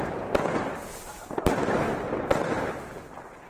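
Panda 'Night Wish' 200-gram firework battery firing its shots: five sharp bangs about a second apart, each followed by crackling from the breaking shells.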